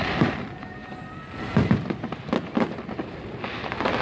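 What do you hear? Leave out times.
Fireworks display.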